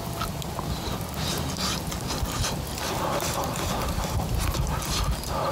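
Mouth sounds of eating a hot charcoal-roasted sweet potato: chewing and lip smacking with small clicks, and a few breathy puffs of air to cool the hot food in the mouth.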